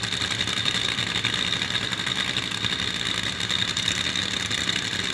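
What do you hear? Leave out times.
A small vehicle engine running steadily at low speed, with a constant high whine over it.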